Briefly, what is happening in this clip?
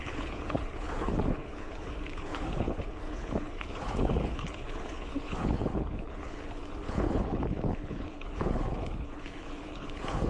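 Mountain bike ride heard from a small action camera: wind buffeting the microphone over steady tyre and trail noise.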